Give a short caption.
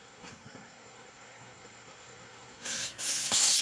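Compressed air hissing from an air-hose inflator in repeated bursts as a tractor inner tube is pumped up: two brief puffs, a louder pair.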